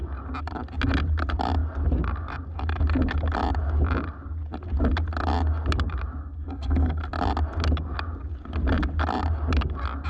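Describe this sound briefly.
Single racing scull being rowed hard.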